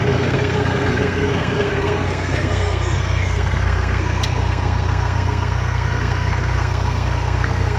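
A Tata truck's diesel engine running steadily at a low, even hum, heard from inside the cab. A single light click comes about four and a half seconds in.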